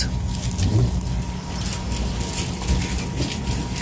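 Indoor shop background: a steady low hum with faint voices, a short high rustle just after the start and a soft knock about a second in, typical of handling merchandise while filming.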